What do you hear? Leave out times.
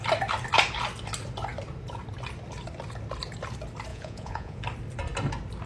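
A golden retriever lapping water from a stainless steel bowl: irregular splashes and slurps, with water dripping from its mouth back into the bowl.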